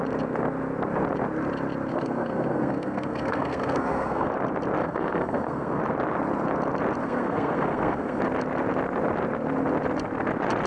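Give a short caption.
A vehicle running steadily, with a faint engine hum, wind on the microphone and frequent small rattles and clicks.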